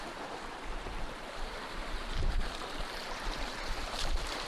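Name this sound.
stream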